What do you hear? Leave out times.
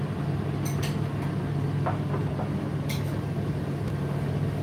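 Indesit IDC8T3 condenser tumble dryer running mid-cycle: a steady low motor and drum hum with irregular clicks and knocks.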